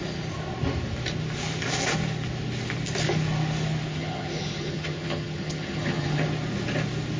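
Metal hive tool prying and scraping between wooden hive frames, giving several sharp clicks and cracks, loudest about two seconds in and in a quick cluster around three seconds, over a steady low hum.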